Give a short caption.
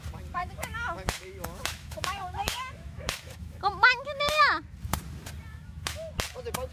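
Small fireworks going off in an irregular run of sharp cracks, with high-pitched excited voices squealing and calling out in between.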